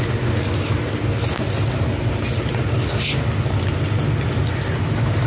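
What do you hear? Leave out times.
Hands kneading wet soil in a plastic tub of water, squelching and lightly splashing the mud.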